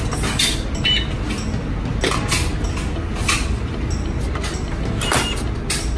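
Scattered light clicks and knocks of plastic toy groceries and a toy checkout being handled, at irregular intervals over a faint low hum.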